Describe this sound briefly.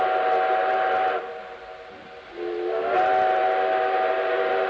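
Steam whistles of steam locomotives 3254 and 2317 blowing a series of blasts, each a multi-note chord that slides up to pitch as it opens: two long blasts.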